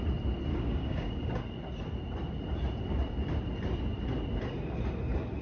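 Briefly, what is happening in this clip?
New York City R160 subway train running past along the platform on the Culver express.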